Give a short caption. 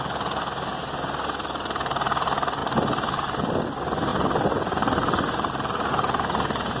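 Light single-rotor helicopter with its turbine and main rotor running at flight power, a steady high turbine whine over the rotor noise. It grows somewhat louder as the helicopter lifts off the pad into a low hover.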